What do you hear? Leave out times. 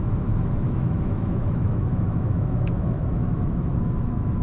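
Steady cruising drone of a 2022 Fiat 500 1.0 mild-hybrid three-cylinder at motorway speed, engine, tyre and wind noise blended into one low, even rumble.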